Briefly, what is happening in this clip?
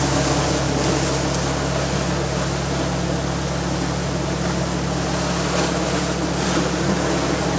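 A deep, steady gong tone that starts just before and slowly fades throughout, over the wash of sea surf breaking on rocks.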